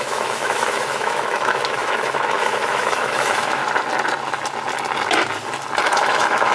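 Pot of perilla-seed sujebi soup boiling hard on the stove, a steady bubbling, with one short click a little past five seconds in.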